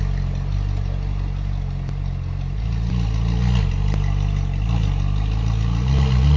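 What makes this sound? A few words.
sports car engine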